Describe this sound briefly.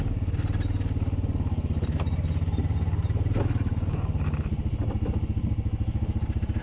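Honda Pioneer 520 side-by-side's single-cylinder engine running steadily under way, its pitch shifting a little with throttle.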